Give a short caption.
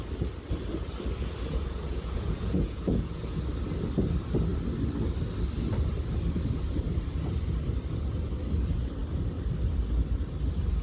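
Fichtelbergbahn narrow-gauge steam train under way, heard from the carriage: a steady low rumble of the wheels on the rails with a few short knocks.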